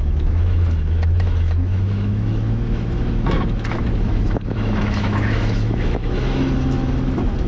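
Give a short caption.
Nissan Patrol Y60 engine working off-road, its revs rising and falling several times, with repeated knocks and rattles as the vehicle rides over rough ground.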